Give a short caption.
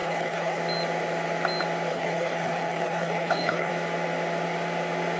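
SkyRC Duo 400W X2 battery charger's cooling fan running with a steady hum, a little loud. About four short high beeps from its keypad as its buttons are pressed to start a LiPo balance charge.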